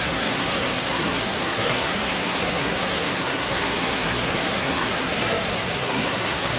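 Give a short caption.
Steady rushing of a waterfall and valley stream: a continuous even roar of falling water with no other sounds.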